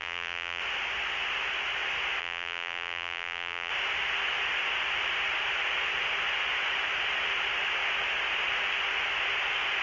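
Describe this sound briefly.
Steady hiss of open-channel static on a T-45 jet's cockpit radio and intercom audio, cut off above and below like a voice radio, with a faint steady hum tone underneath.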